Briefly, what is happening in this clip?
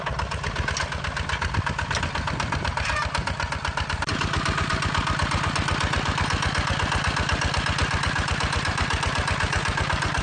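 Single-cylinder diesel engine of a HINOTA HG Gold 155 DI walking tractor running steadily under load as its rotary tiller churns dry soil, with a rapid, even firing beat.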